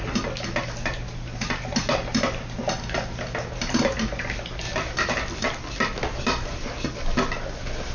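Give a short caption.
Bernese mountain dog eating sloppily from a stainless steel bowl on a raised stand: rapid, irregular clicks and clinks of kibble and tongue against the metal.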